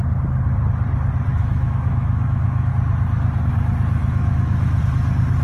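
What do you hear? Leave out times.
CN freight train passing: diesel locomotives' steady low engine drone swelling as they come by.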